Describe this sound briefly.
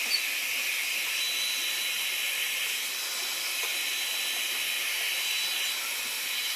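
Small electric hair dryer running steadily, a rushing air noise with a faint hum.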